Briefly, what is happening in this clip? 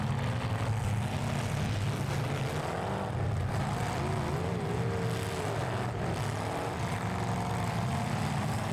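Several demolition-derby cars' V8 engines running at once and being revved hard, many overlapping engine notes rising and falling as the cars push against each other.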